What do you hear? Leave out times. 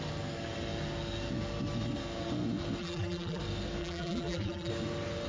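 A steady mechanical drone made of several constant tones over a low rumble, with faint background talking now and then.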